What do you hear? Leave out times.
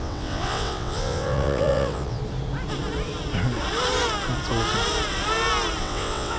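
Quadcopter's motors and propellers whining in flight, the pitch swooping up and down again and again as the throttle is worked.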